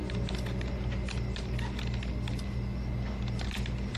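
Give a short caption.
Typing on a computer keyboard.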